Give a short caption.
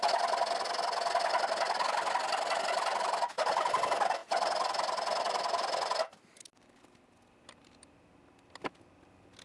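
Benchtop milling machine running.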